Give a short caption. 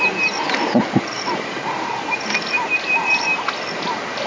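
Small wild creatures calling.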